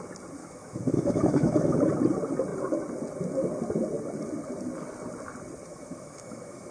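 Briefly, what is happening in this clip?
Scuba diver breathing through a regulator underwater.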